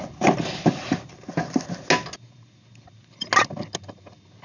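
Metal clicks and clinks of an adjustable wrench and a brass quick-connect fitting being fitted to a pressure washer pump's port: a run of sharp clicks in the first two seconds, a short pause, then a louder clink about three and a half seconds in.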